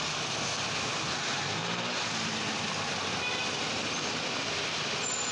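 Busy street traffic: motorcycles and cars passing close by, a steady mix of engine and tyre noise, with one engine standing out briefly about one and a half seconds in.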